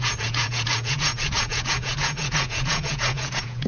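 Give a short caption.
Small hand saw cutting through a dead branch for firewood: steady back-and-forth strokes of the teeth rasping through dry wood, in two long spells with a short pause between.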